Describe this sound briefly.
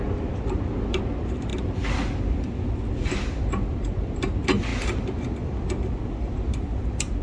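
Small irregular metallic clicks and occasional soft scrapes as a hand-held blade works into a brazed copper pipe joint clamped in a vise, over a steady low background noise.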